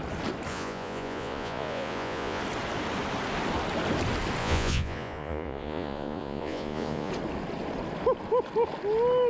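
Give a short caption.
River water rushing over rocks through a riffle, heard from a kayak's bow, with wind on the microphone and occasional splashes.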